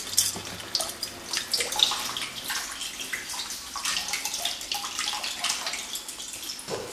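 Water running from a kitchen tap and splashing as dishes are rinsed in a sink, with scattered drips and small knocks throughout. A soft thump sounds about six and a half seconds in.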